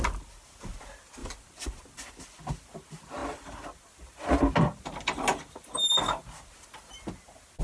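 Someone walking out of a small room: footsteps and scattered knocks, then a wooden door opened, with a loud bump about four and a half seconds in.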